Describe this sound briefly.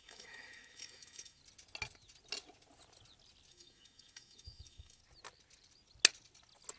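High-tensile fence wire and a metal strainer fitting being handled: scattered light metallic clicks and ticks.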